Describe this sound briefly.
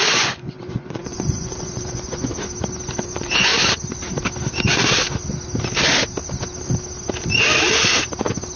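Cordless drill-driver whirring in about five short bursts, backing screws out of the plastic base of an electric sprayer, with small clicks and knocks of the plastic being handled in between.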